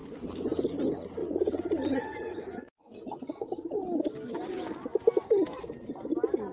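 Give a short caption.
Several domestic high-flying pigeons cooing continuously in overlapping low, warbling coos, broken by three brief silent gaps.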